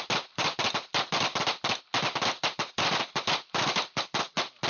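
Several semi-automatic pistols firing rapidly at once along a firing line, the shots overlapping irregularly at about six a second.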